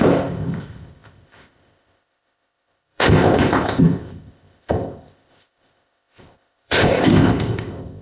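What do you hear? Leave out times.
A short-handled axe splitting firewood on a chopping block.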